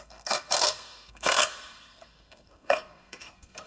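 Cordless impact driver tightening bolts on a fabricated sheet-metal intake manifold, in a few short bursts with sharp metallic clicks. The loudest burst comes about one and a half seconds in, and a last click follows near 3 seconds.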